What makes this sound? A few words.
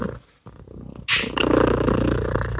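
cat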